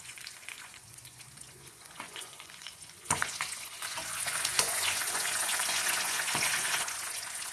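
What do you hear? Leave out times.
Koramenu (murrel) fish steaks shallow-frying in hot oil in a pan.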